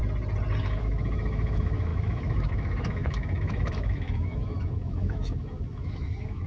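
Car engine and road noise heard from inside the cabin while driving, a steady low rumble, with two low thumps right at the start.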